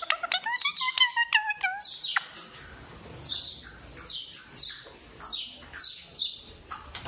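Indian ringneck parakeet calling at its mirror reflection: a fast run of pitched chattering notes that climbs in pitch for about two and a half seconds, then a string of short, high chirps that slide downward, about one to two a second.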